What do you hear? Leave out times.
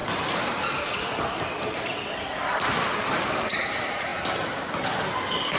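Badminton rallies: many sharp, irregular racket hits on the shuttlecock and footwork on the court floor, over a steady murmur of voices in a large, echoing sports hall.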